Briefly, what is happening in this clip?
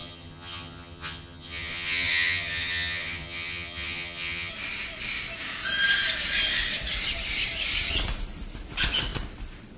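Baby lime-thighed caiques chattering and calling in repeated high calls.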